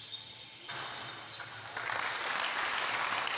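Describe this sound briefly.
Cricket chirring.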